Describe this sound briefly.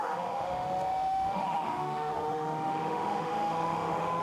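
Honda CB125 cafe racer motorcycle engine pulling hard toward the microphone, its pitch climbing.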